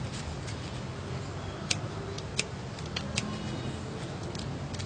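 Pruning shears snipping unwanted branches off a bonsai tree: a few short, sharp clicks at irregular intervals, with a faint low background hum.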